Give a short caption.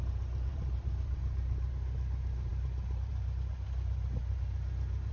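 Engine and propeller of a single-engine light aircraft running at low power while taxiing after landing, a steady low drone heard from inside the cockpit.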